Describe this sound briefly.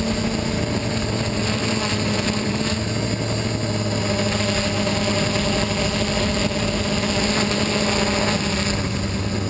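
FPV multirotor drone's electric motors and propellers buzzing steadily, heard from the onboard camera, the pitch shifting slightly as the throttle changes.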